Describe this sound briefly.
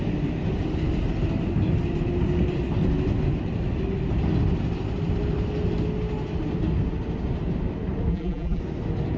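R188 subway train pulling out of a station, heard from inside the front cab.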